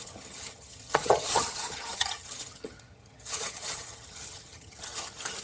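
Rustling and handling noises as supplies are taken out of a container, with a few sharp clicks and knocks about half a second in.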